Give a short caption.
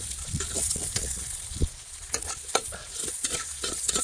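Rat meat sizzling as it fries, with frequent scraping clicks from being stirred.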